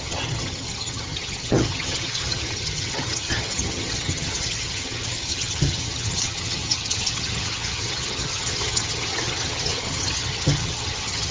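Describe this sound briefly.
Corn-flour fritter batter deep-frying in a saucepan of hot oil: a steady hiss with scattered crackles and small pops, over a steady low hum.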